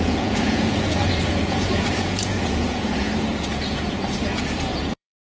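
Outdoor ambience: a steady low rumble and hiss with faint distant voices, stopping abruptly about four and a half seconds in.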